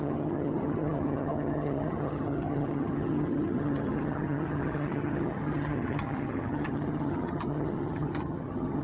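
Steady low rumble of distant engine noise, with a few brief faint high ticks in the second half.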